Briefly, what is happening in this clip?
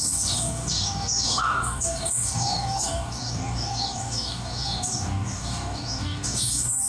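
Small birds chirping: many short, high-pitched chirps throughout.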